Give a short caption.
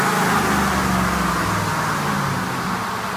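Supercharged, cammed V8 of a 2014 GMC Sierra running steadily on a chassis dyno.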